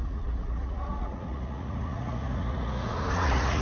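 A vehicle engine running steadily with a low hum that shifts slightly about one and a half seconds in. Near the end a loud rushing hiss swells up over it.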